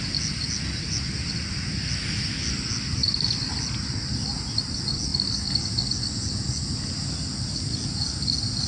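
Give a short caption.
Steady high chirring chorus of insects, finely pulsing, over a low steady rumble.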